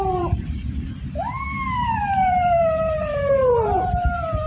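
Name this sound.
kitten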